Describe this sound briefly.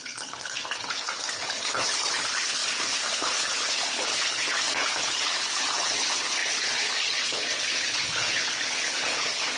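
Whole mojarra fish frying in hot oil in a pan.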